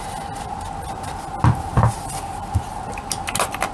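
Small handling clicks and taps: two sharp clicks about one and a half seconds in, then a quick run of little taps near the end. They come from a miniature spit-roast piece being set down on a cutting mat and from fingers with tissue dabbing in a small metal tin of Inca Gold metallic wax. A faint steady hum runs underneath.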